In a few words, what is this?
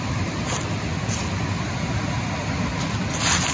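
creek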